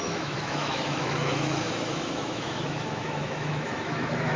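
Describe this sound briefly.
Steady traffic noise with a vehicle engine running.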